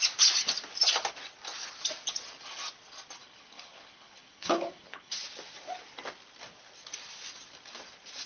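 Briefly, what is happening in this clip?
Styrofoam packing inserts and boxes being pulled out of a cardboard shipping box: irregular scraping, rubbing and squeaking.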